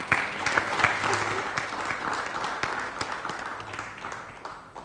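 Applause from the audience and the panelists on stage, starting all at once and dying away over about five seconds.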